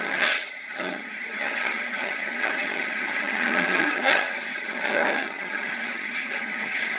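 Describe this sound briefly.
Indistinct, muffled voices over a steady hiss, with scattered short knocks.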